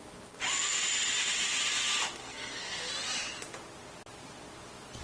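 Small cordless electric screwdriver running with a hex bit. It spins up with a rising whine about half a second in, runs steadily for under two seconds, then carries on more quietly for another second or so. A sharp click comes near the end.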